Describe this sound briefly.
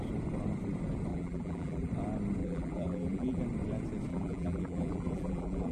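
Suzuki Gixxer 155 motorcycle ridden at about 35 km/h: its single-cylinder engine runs steadily under heavy wind rush on the microphone.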